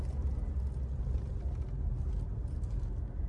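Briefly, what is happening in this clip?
Cabin drone of a Mitsubishi Montero Sport's diesel engine and tyre noise, heard from inside the cabin as the SUV climbs a winding hill road in a manual gear. A steady low rumble that swells and eases slightly, with a few faint ticks.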